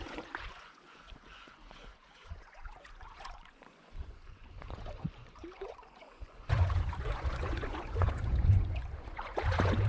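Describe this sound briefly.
Water splashing in a shallow river.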